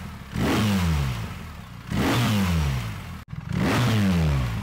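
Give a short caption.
BMW R 1300 GS boxer-twin engine through an Akrapovič titanium slip-on exhaust, revved again and again from idle: about twenty quick throttle blips that fall back to idle.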